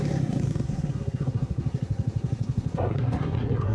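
Homemade motorcycle with a Zaporozhets car engine running with a rapid, even beat. It is cut off about three seconds in by voices.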